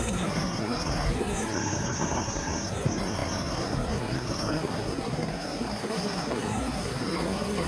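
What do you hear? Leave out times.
Whitewater creek rapids rushing close to the microphone of a camera on a kayak: a steady, loud roar of churning water.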